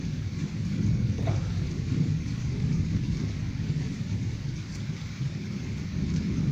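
Light rain falling, with a low, steady rumble underneath from distant thunder of an approaching thunderstorm.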